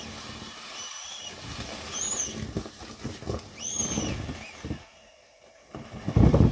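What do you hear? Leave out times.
Inflatable vinyl bunny squeezed and handled: short high squeaks of vinyl rubbing on vinyl, a few at a time throughout, among dull thumps and plastic rustling.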